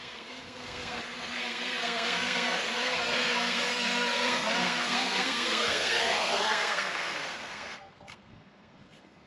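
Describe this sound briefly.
Small quadcopter drone's propellers whining as it comes down to land close by, getting louder and shifting in tone as it nears the ground.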